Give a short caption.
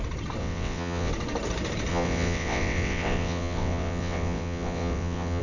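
Steady rumbling hum of a metro station passageway with moving walkways.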